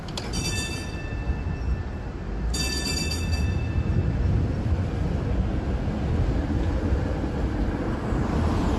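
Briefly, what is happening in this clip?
Vintage streetcar rolling along its rails with a steady rumble, and four brief high-pitched ringing tones over it.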